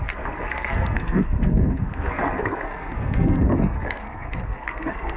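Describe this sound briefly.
Muffled underwater rumble of water rushing over a GoPro's waterproof housing as the swimmer holding it moves. It swells in irregular low surges.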